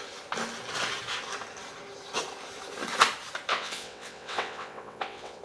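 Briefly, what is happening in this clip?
Sheet of origami paper rustling and crinkling as it is folded and creased by hand, in irregular crackles.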